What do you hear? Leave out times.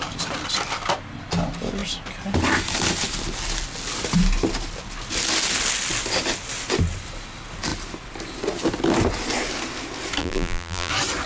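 Clear plastic jersey bag crinkling and rustling as it is handled and torn open.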